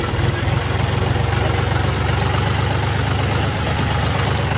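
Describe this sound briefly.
John Deere tractor's diesel engine running steadily as the tractor drives along a muddy, rutted track.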